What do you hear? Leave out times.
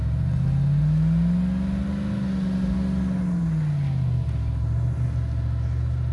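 Big engine running at low revs.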